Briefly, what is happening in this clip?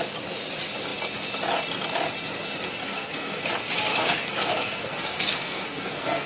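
Motor-driven sugarcane juice press running, with a steady hum under an uneven mechanical clatter.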